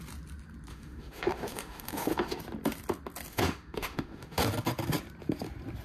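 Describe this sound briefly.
Plastic food packaging being torn open and crinkled by hand: irregular tearing and crackling rustles, packed close together.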